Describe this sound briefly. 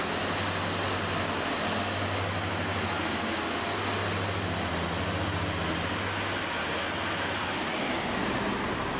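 Steady vehicle noise.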